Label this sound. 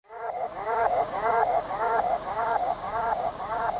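looped sample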